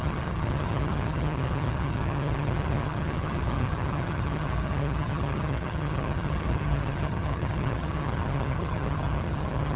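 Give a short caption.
Steady low rumble and hiss of a car ferry under way, its engine drone the strongest part and unchanging throughout.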